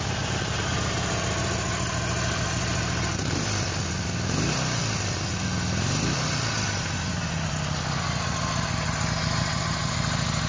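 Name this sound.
motorcycle engine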